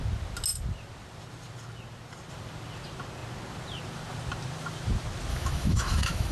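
Small parts being handled on an outboard vapor separator tank as a threaded fitting is turned into its casing: a sharp click about half a second in, a quiet stretch, then a few clicks and rattles near the end.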